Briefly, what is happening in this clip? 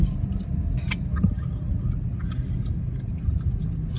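Low, steady rumble of a car driving slowly, heard from inside the cabin, with a few faint clicks.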